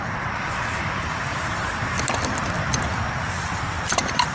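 A few sharp clicks and clinks of a hand tool being handled at a submersible well pump's plastic discharge fitting: one about two seconds in and a quick cluster of three near the end.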